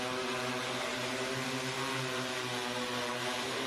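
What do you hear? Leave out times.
Six-rotor agricultural spraying drone flying overhead.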